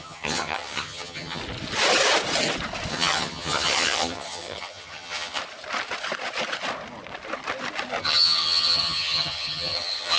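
A wheelbarrow load of sand tipped onto a pile, the sand sliding and scraping off the steel tray in several noisy rushes over the first half. From about two-thirds of the way through, a steady high-pitched whine joins in.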